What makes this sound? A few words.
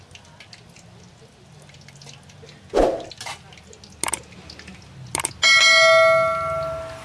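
metal bowl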